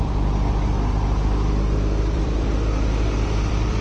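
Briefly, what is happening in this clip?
A tractor-driven multicrop thresher running: the steady drone of the tractor engine under the clatter and rush of the thresher's drum and sieves.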